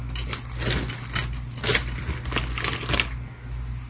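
Crinkly packaging being handled, a quick run of short crackles and rustles that dies away about three seconds in, with one more tick near the end.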